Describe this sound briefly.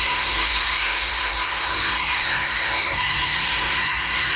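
Electric beard trimmer buzzing steadily as its blades are run over stubble on the cheek, under the chin and around the mouth.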